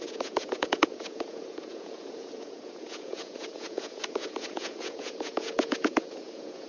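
Push broom bristles scratching across an artificial turf pad in quick strokes, one run in the first second or so and another from about three to six seconds in.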